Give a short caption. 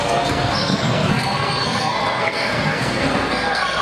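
Basketball bouncing on a hardwood gym floor during play, among the echoing voices of players and spectators in the gymnasium.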